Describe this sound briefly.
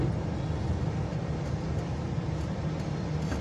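Slow-moving city street traffic heard from a vehicle in it.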